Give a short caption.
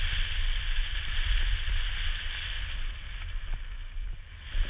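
Mountain bike descending a rough dirt trail: a steady rush of wind on the camera microphone over the low rumble and rattle of tyres and frame on rocks and roots, with occasional hard knocks from landings.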